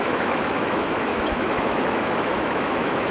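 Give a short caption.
Creek water running over a gravel bed, a steady rush.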